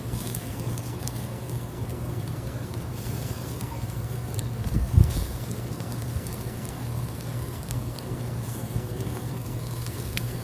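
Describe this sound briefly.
Goat chops sizzling in a wire grill basket over hot charcoal: a steady hiss with short spells of louder spitting and hissing.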